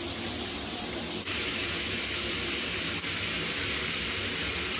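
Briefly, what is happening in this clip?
Shower running: a steady hiss of water spraying from an overhead shower head.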